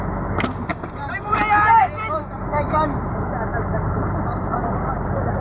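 A boat engine running steadily, with a sharp knock about half a second in.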